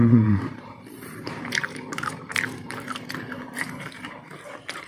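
A person chewing crunchy food close to the microphone, a quick run of crisp crunches in the second half, after a brief low vocal sound near the start.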